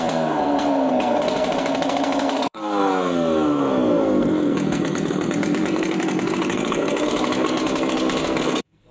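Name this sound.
motorcycle exhaust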